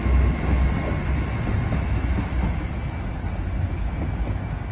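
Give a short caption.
Green passenger train pulling away on diesel power.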